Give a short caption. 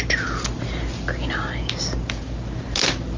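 Wax crayon scratching across paper in short colouring strokes.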